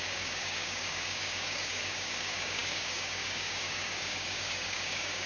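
Steady rushing hiss with a low hum underneath, unchanging throughout.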